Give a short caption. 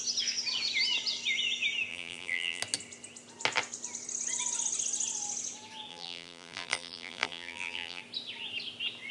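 Birds chirping and singing throughout, many short repeated calls.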